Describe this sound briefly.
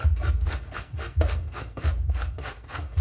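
A carrot being grated on a stainless steel box grater standing in a steel bowl. The rasping comes in quick, even strokes.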